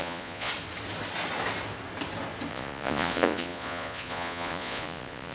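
Plastic bag and cardboard packaging being handled: irregular rustling and crinkling, loudest about three seconds in.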